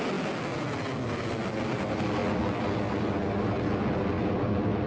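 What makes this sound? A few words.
missile launch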